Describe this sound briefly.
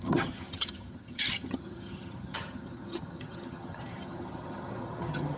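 PVC male pipe adapter wrapped in Teflon tape being screwed into the plastic bulkhead fitting of a settlement tank: a long run of short plastic scraping and rubbing strokes with clicks as it is turned.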